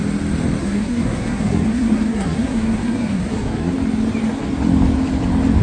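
City road traffic: motor vehicle engines running, a steady low hum with no single event standing out.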